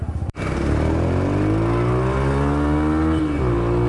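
Yamaha YB125Z DX's single-cylinder four-stroke engine through an aftermarket Hayabusa-style exhaust, idling with an even pulse. After a sudden break it is pulling away under throttle, its note rising steadily, then dipping once near the end and holding.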